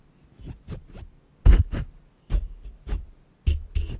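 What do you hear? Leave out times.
Fluffy makeup brush swept and dabbed against a RØDE mini USB microphone close up.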